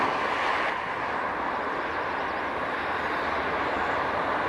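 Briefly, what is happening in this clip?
Steady distant jet aircraft engine rush across an open airfield.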